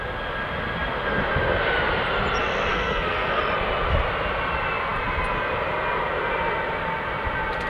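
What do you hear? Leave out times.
C-17 Globemaster III's four Pratt & Whitney F117 turbofan engines running as the jet taxis and turns on the runway.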